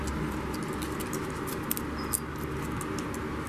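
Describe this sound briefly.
Scissors cutting open a plastic blister pack of batteries, with crinkling plastic and the loose batteries clicking against each other in the hand.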